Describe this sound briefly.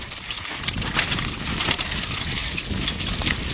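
Downhill mountain bike descending a rocky trail at speed: a continuous rattling clatter of tyres, frame and drivetrain over loose stones, with a steady low rumble underneath.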